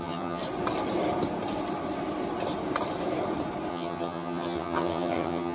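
Stir-frying in a street-food wok: a steady loud sizzle of food in hot oil, with the spatula clinking against the wok about once a second.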